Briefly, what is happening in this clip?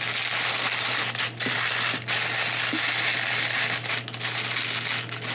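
Parchment paper crinkling and rustling as it is folded and tucked around a whole raw chicken on a baking tray.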